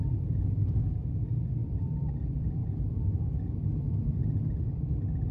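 Car driving along a gravel road, heard from inside the cabin: a steady low rumble of engine and tyres.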